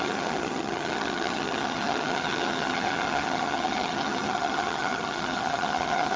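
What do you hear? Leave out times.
US Coast Guard HH-65C Dolphin twin-turbine helicopter hovering low, a steady rotor and turbine noise with a high two-tone whine that swells and eases a little.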